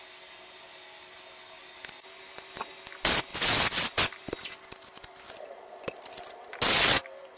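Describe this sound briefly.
Workpiece being unclamped and swapped in a milling machine vise: clinks and knocks of metal parts.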